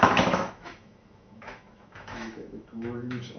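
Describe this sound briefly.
Clicks and knocks of plastic handle parts and cable clips being handled during assembly of an electric artificial-grass vacuum.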